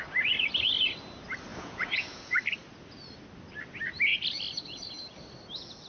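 Small birds chirping: several quick flurries of short, sweeping high notes, over a faint steady background hiss.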